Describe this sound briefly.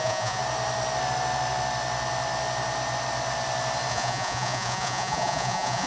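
Small quadcopter's electric motors and propellers whining steadily, with a few pitched tones that waver slightly as it hovers and turns.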